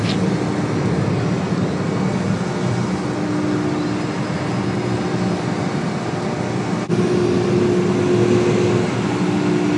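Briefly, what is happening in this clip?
Ship's deck crane and clamshell grab machinery running under test after the grab's piston rod was replaced.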